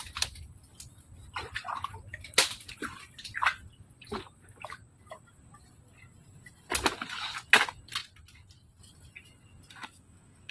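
Irregular sharp clicks and short wet sloshes of mud and shallow water as a crab burrow in mangrove mud is probed. The busiest, loudest cluster comes about seven seconds in.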